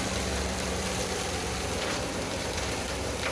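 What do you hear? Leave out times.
Ursus C-385 tractor's diesel engine running steadily, driving an Orkan 2 flail mower through grass.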